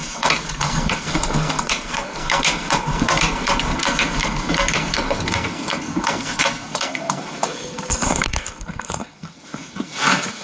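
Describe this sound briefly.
Rapid metallic ratcheting clicks from work at a bicycle's rear hub and axle.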